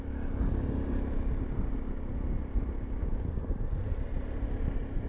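Italika V200 motorcycle running at a steady cruising speed. A steady engine hum sits under a heavy low rumble of wind on the handlebar-mounted camera's microphone.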